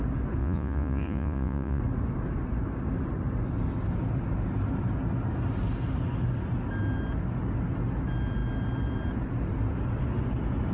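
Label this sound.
parking sensor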